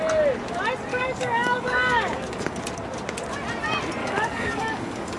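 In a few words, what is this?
shouting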